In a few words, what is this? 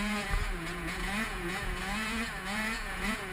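motorcycle engine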